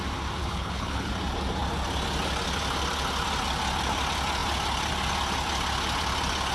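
Diesel truck engine running steadily at idle, heard close with the hood open: a fast, even low pulsing under a loud hiss.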